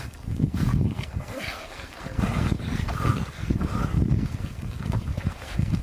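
Lake water sloshing and splashing close to the microphone as a swimmer and a dog paddle through it, in irregular surges with a low rumble.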